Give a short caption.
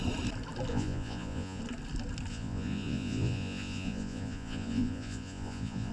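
Underwater sound heard through a camera housing.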